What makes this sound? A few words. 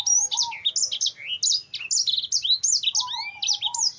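songbird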